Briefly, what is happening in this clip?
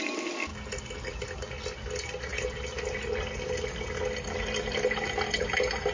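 Water wash being decanted from a glass beaker into a glass jar: a thin stream of liquid trickling and splashing into the jar, poured off the settled gold powder.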